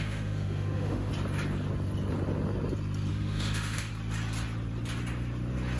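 Motorcycle engine running at a steady, unchanging pitch as the bike rolls along, with patches of hiss over it.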